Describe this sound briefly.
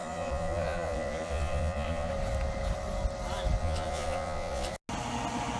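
Outboard hydroplane racing engines running at a steady high pitch out on the course, with wind rumbling on the microphone.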